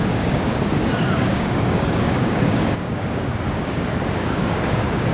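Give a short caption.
Ocean surf washing steadily, mixed with wind on the microphone.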